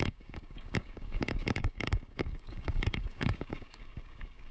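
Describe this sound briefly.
Specialized Riprock 20 kids' mountain bike rattling over a rough gravel trail: a fast, irregular run of sharp knocks and clicks over a rumble.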